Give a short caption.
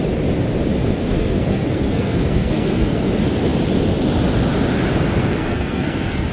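Steady low rumble of wind buffeting the microphone over the wash of breaking ocean surf on a sandy beach.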